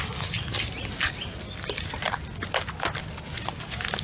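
Footsteps in sandals on a dirt path with leaf litter: irregular scuffs and crunches, a few each second, with one sharper crunch about three seconds in.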